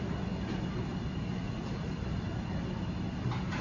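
Steady low rumble of restaurant room noise, with a few faint light clicks.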